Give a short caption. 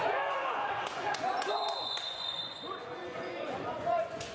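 A basketball bouncing on a hardwood gym floor during live play, with players' voices shouting. The sound echoes in a large indoor hall.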